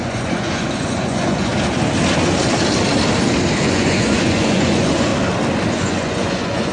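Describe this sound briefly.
Indian-built YDM4-class (VNR D13E) diesel-electric locomotive running light engine along the track.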